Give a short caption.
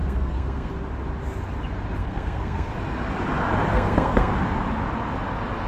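Road traffic passing.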